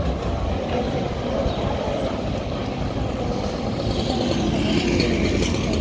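Street traffic: a motor vehicle's engine running close by, getting louder about four seconds in.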